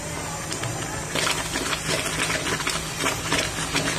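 Thick cracked-wheat porridge boiling in a pot, its bubbles popping in faint, irregular clicks that grow busier about one and a half seconds in.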